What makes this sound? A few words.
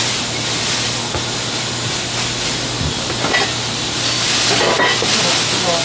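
kitchen ambience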